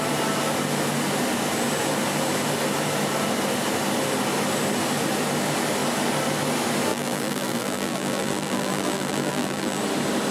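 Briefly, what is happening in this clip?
Steady, unbroken hum and hiss of running machine-shop machinery, such as a CNC machining centre and its fans and pumps, with a few faint steady tones in it.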